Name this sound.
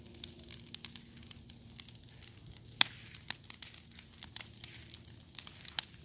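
brush fire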